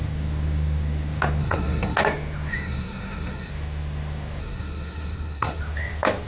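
A wooden spatula knocking against a glass bowl and the rim of a nonstick wok as cooked rice is scraped into the pan. There are a few sharp knocks about one and a half seconds in, then more from about five and a half seconds in, over a steady low hum.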